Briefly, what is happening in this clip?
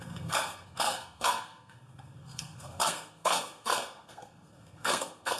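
Cleaned raw crab pieces being rubbed by hand with salt and turmeric in a bowl.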